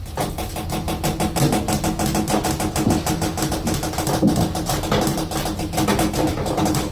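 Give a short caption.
Bulsajo pellet stove burning on its sixth heat setting.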